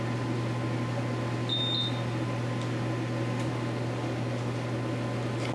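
Steady low mechanical hum of a kitchen oven's fan running while it preheats, with a brief high tone about two seconds in and a light tap near the end.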